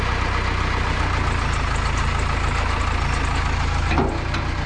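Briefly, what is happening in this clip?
An engine idling steadily.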